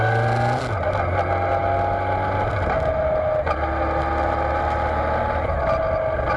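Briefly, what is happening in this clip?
2006 Yamaha FJR1300's inline-four engine running under way, muffled by the closed waterproof camera case, with wind and road noise.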